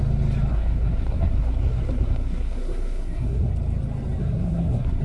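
Steady low rumble of a motor vehicle driving, engine and road noise.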